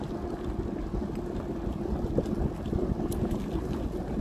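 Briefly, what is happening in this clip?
Wind buffeting a handheld phone's microphone while walking: a steady, fluctuating low noise with a faint hum beneath it and a few faint ticks.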